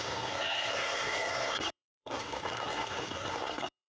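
A pot of greens, lentils and tomato boiling hard, a crackling, bubbling hiss; a rooster crows in the background about half a second in. The sound cuts out briefly twice, and louder animal calls begin near the end.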